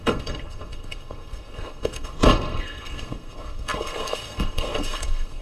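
A single sharp knock about two seconds in, the loudest sound, then water splashing as a hooked bass fights at the side of the boat. Light knocks and rustles come from the angler moving on the deck.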